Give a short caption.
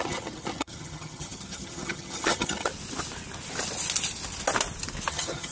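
Leaves and branches rustling and twigs cracking as people push through dense shrubs, in irregular bursts with a few sharper cracks.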